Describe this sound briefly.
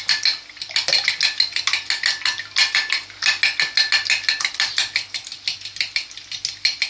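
A fork beating eggs in a ceramic plate.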